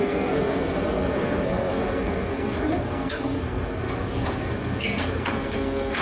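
A handful of light, sharp clinks in the second half, over a steady background hum.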